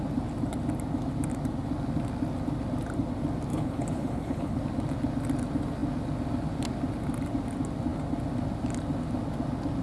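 A steady low mechanical rumble, like an engine running, with faint scattered clicks of cats crunching dry food close by.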